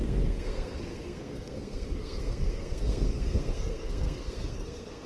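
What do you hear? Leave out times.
Wind buffeting the microphone over surf washing against the jetty rocks.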